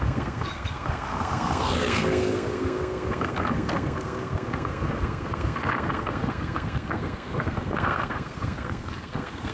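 A vehicle on the move, with wind buffeting the microphone; a short pitched sound drops in pitch about one and a half seconds in.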